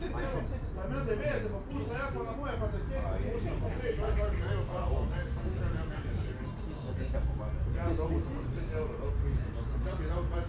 Maribor, Tezno, Lahova ulica - pub ambience
after hours on the bike, having a break at a pub in Tezno.